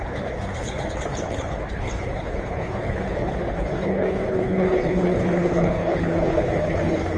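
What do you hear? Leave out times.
Wild songbirds giving short, high chirps scattered throughout, over a steady low rumble.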